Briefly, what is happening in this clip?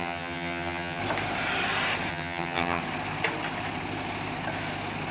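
JCB 3DX backhoe loader's diesel engine running steadily under hydraulic load while the backhoe digs soil.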